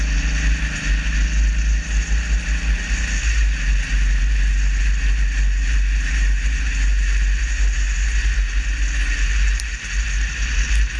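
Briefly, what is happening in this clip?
Cruiser motorcycle engine running under way, its pitch climbing and dropping several times as the rider works the throttle and gears, with heavy wind buffeting on the bike-mounted microphone.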